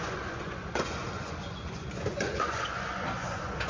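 Pickleball paddles striking the hollow plastic ball: four sharp pops, two of them close together near the middle, over a steady low rumble.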